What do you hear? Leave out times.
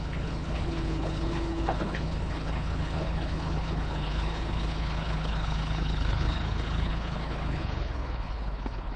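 Mini skid steer's small engine running under heavy load as its hydraulics lift the tongue of a flatbed trailer and its tracks try to pull it.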